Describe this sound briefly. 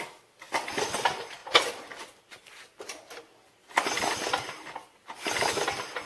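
Recoil starter pulled on a Tecumseh Vector 6.75 HP engine of a DR trimmer/mower.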